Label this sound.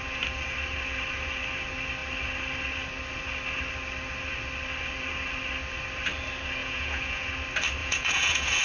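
welder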